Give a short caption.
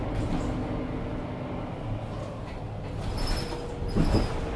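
Mercedes-Benz O530 Citaro Facelift city bus's diesel engine and ZF Ecomat automatic gearbox running steadily.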